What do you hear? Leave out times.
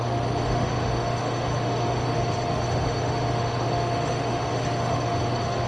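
Mingda Magician X2 3D printer running steadily during filament loading: an even hum with a constant low tone, the sound of its hotend fan and extruder at work.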